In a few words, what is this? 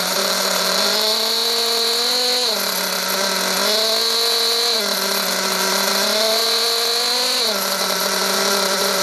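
nitro engine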